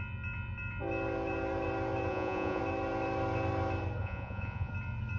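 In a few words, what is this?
train horn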